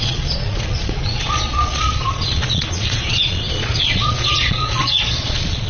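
Birds calling faintly: a short whistled phrase repeated about every three seconds, with a few higher chirps between, over a steady low hum. Two sharp clicks stand out.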